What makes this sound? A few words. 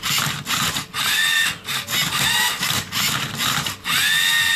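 robot motor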